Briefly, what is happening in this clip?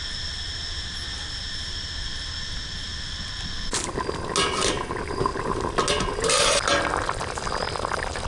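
A pot of pork ribs braising at a boil, the liquid bubbling steadily, with a metal ladle clinking against the pot a few times as the bubbling begins.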